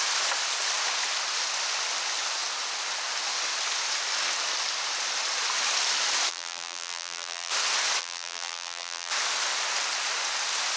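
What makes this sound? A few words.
river rapids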